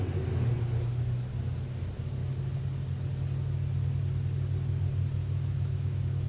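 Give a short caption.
A steady low droning hum, even throughout.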